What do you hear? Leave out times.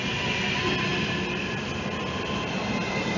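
Trenitalia Rock double-deck electric regional train rolling slowly past at close range: a steady rumble of wheels on rail with several high drawn-out tones over it.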